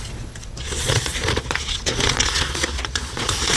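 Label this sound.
paper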